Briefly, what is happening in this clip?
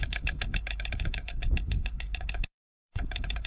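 White stork clattering its bill in the head-thrown-back display, a rapid, even rattle of knocks.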